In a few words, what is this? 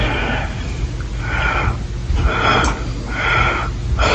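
breathing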